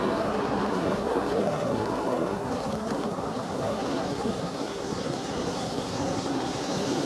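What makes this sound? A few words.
rushing noise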